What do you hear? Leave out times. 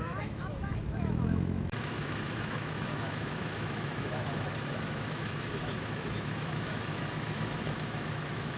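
An engine idles steadily.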